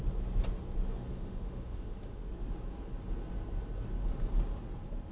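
Road and engine noise inside a moving car's cabin: a steady low rumble, with one light click about half a second in.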